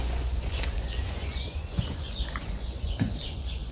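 A European goldfinch twittering faintly in short high chirps, the run starting about one and a half seconds in, with a couple of soft knocks.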